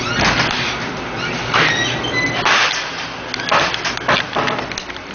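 Scattered sharp knocks and clicks of someone moving about and handling things in a garage, the loudest a little under three seconds in.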